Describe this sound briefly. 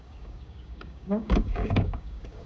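Scattered knocks and clicks of someone stepping out of a wooden shed and working its door.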